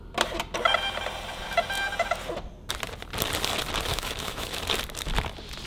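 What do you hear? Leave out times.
Thermal label printer feeding out a shipping label.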